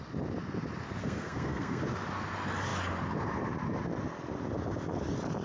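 Highway traffic noise, with a vehicle passing close at speed about three seconds in.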